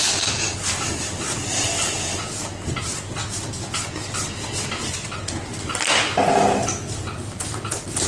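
Sleeved trading cards being handled and shuffled in players' hands: a soft rush at the start, light irregular clicking, and one sharp tap about six seconds in.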